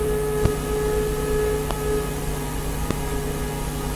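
Steady electrical hum with a steady pitched tone over it. Three faint clicks come through it.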